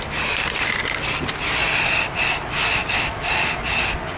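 Aerosol can of high-temperature black spray paint hissing in a run of short bursts, about two a second, stopping near the end.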